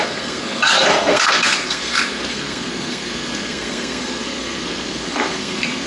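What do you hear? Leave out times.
Kitchenware being handled.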